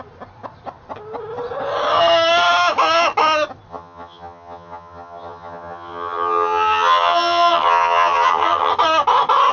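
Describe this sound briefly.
Chicken clucking and cackling in four loud bouts of rapid, pulsed calls, with quieter pauses between them.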